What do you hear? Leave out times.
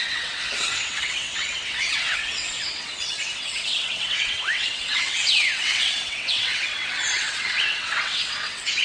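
Many birds calling together.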